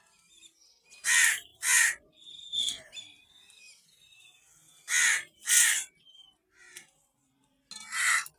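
Crow cawing: three pairs of harsh calls, the two calls in each pair about half a second apart.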